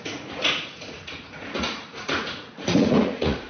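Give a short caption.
Hand tools being fetched and handled: irregular metal clanks and knocks.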